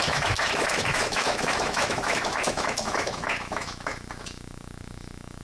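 Congregation applauding: scattered hand claps from a small crowd that thin out and stop about four seconds in.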